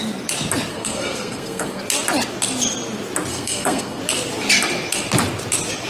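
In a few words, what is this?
table tennis ball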